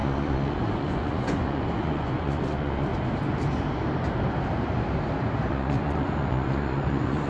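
Steady outdoor rumble with a light hiss, heaviest in the low range and with no distinct events, typical of the air and distant traffic heard from high above a city.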